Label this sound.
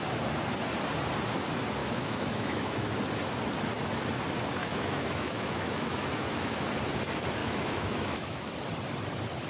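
stream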